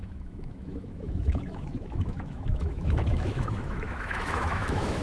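Rushing water and wind: an irregular low rumble, with a hiss swelling louder about three and a half seconds in.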